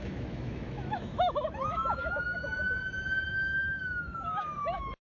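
Police car siren sounding as patrol SUVs pass, over street and engine noise: a few quick short whoops, then one long wail that rises slowly for about two seconds and then falls. The sound cuts off suddenly about five seconds in.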